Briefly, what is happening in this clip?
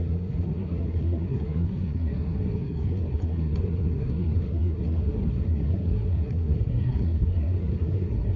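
Cabin noise of an Airbus A321neo on the ground with its engines at idle.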